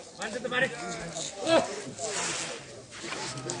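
Voices of people talking and calling out, with a count of "one" near the start.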